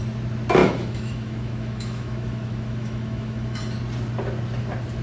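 Cookware being handled: a metal pan lid and pans clink, one sharp clink about half a second in and a few lighter clicks after it, over a steady low electrical hum.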